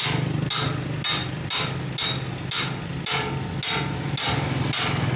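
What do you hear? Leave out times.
Steady hammering on a steel trailer frame.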